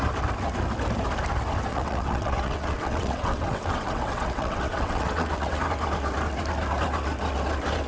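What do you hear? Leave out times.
Bass boat outboard motor running at planing speed, a steady drone under loud rushing wind and water noise.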